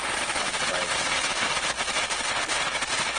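Small ground firework fountain burning in grass, spraying sparks with a steady loud hiss full of rapid crackling pops.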